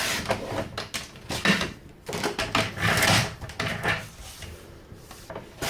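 Sheet of card stock rustling and sliding across a plastic paper trimmer as it is turned and lined up, with two sharp taps about one and a half and three and a half seconds in.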